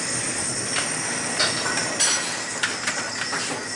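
Kitchen noise: a steady hiss with several sharp metallic clinks and knocks, the biggest a little past the middle.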